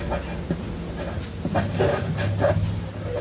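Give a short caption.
Pen writing on paper, a faint series of short scratching strokes as words are handwritten.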